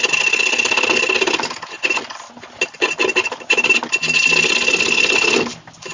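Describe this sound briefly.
A round needle file rasping through a drilled hole in a G10 fibreglass plate, opening the hole out to a traced outline.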